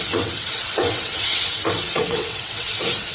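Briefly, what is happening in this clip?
Wooden spatula scraping and knocking against a metal kadai in repeated strokes as freshly added chopped tomatoes and onions are stirred, over a steady sizzle of the vegetables frying in oil.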